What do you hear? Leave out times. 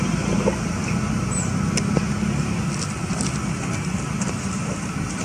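Steady low hum of a motor vehicle's engine running.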